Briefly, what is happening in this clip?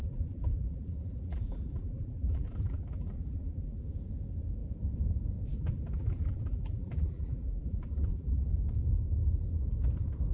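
Car road and engine noise heard from inside the cabin while driving.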